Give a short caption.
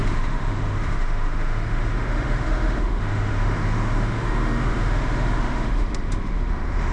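John Deere tractor engine running steadily, heard from inside the cab as it drives along the road.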